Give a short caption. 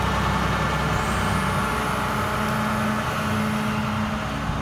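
Dresser 520C wheel loader's Cummins diesel engine running under work.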